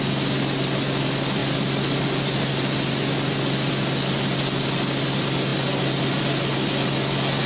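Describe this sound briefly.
Aircraft engine and airflow noise heard inside the cabin in flight: a steady low hum that holds one pitch under a constant hiss.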